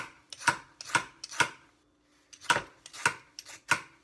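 A hand-held vegetable peeler shaves thin ribbons off a raw butternut squash: short scraping strokes about twice a second. There are seven strokes, with a pause of about a second midway.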